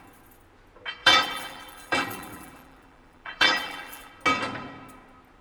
Sound effects > Other mechanisms, engines, machines
clanging wrenches in an engine house
The sounds of a workman resetting the mechanism of a working steam-powered Victorian beam engine. Repeated metallic clanging of a wrench striking cast iron, echoing in the large hall. The wrench can be heard falling to the ground at the end. Recorded with a hand-held Zoom H5, using its standard X/Y microphone capsule.